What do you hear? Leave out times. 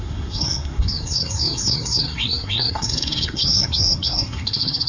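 Domestic canaries singing: long, fast rolling trills of rapidly repeated notes, phrase after phrase.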